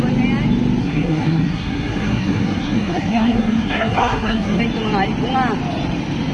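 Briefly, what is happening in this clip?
Steady road traffic noise from passing vehicles, with people talking over it.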